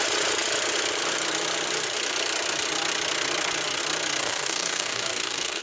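Corded handheld power tool running steadily under a silage harvester's chassis, a loud even whirring hiss. It cuts off just before the end.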